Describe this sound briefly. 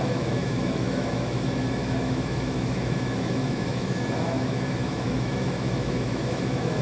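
Steady low mechanical hum with a faint, thin high tone above it, unchanging throughout.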